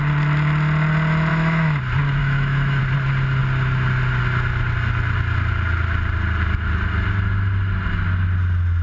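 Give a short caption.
Kawasaki ER-6f's 649 cc parallel-twin engine under way.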